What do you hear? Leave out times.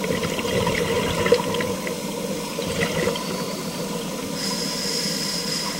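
Scuba diving underwater, with regulator breathing and exhaled bubbles.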